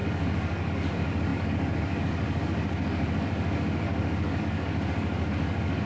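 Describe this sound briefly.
Steady low drone of running engine machinery, with a few constant hum tones in it and no change in level.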